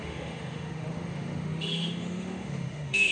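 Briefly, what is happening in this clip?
Street traffic noise with a vehicle's engine rumble swelling and passing, and a vehicle horn: a short toot.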